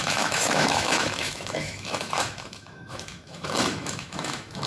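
Small foil snack packet crinkling and rustling as it is pulled and torn open by hand, loudest about a second in.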